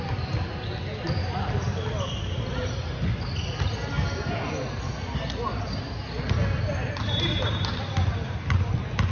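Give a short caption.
A basketball bouncing and being dribbled on a gym's hardwood court during a game, with players' and spectators' voices in the background.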